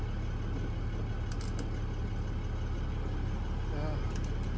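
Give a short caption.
Truck engine idling steadily with a low rumble, while a few faint clicks come from the work on the turn signal switch wiring.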